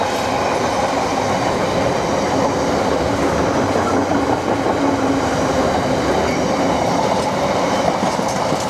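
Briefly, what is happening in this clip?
Loaded container flat wagons of a heavy freight train rolling steadily past at close range: a continuous loud rumble and clatter of steel wheels on the rails.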